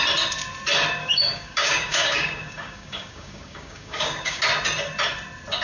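Parrot playing with hanging wooden and bead toys in a wire cage: irregular clicks, knocks and clinks, a few a second, some with a brief ring. A short high squeak comes about a second in.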